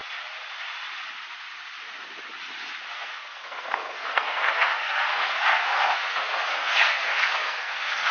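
Jet engine noise from a McDonnell Douglas MD-82's rear-mounted turbofans as the airliner lands: a steady rushing sound that gets louder about four seconds in.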